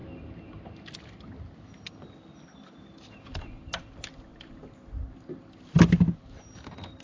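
Scattered clicks and light knocks of handling on a fibreglass bass boat, with one loud, short thump about five and a half seconds in as the angler bends down to the deck.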